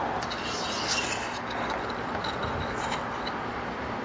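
Light scraping and small metallic clicks of a thin metal pump plate being handled by hand and fitted over a driveshaft and threaded studs, with a brief louder scrape about a second in.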